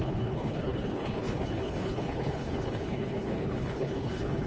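Cabin noise of an Airbus A330-300 taxiing, heard from inside at a window seat: a steady rumble with a constant hum and a faint high whine over it.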